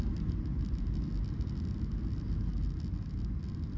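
Steady low rumble of a Boeing 737 airliner's engines and rushing air in flight, heard inside the passenger cabin by the window, with a faint hiss above it.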